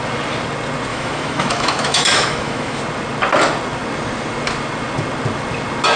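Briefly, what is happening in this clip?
Sharp clinks and taps of hard objects knocking together.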